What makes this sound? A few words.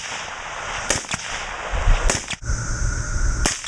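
rifle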